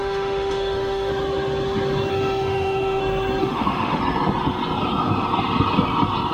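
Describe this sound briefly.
Shop vac motor running with a steady whine, pulling suction on the tractor's hydraulic oil fill so the fluid doesn't pour out while the hydraulic filter is unscrewed.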